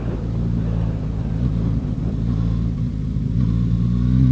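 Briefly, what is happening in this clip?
Suzuki GSX-S1000F's inline-four engine under the rider, with wind rush.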